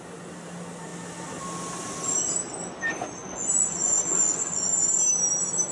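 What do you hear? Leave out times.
NJ Transit Multilevel commuter train arriving.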